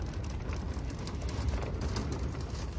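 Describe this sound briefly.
Shopping cart rolling over asphalt.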